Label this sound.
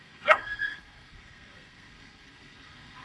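dog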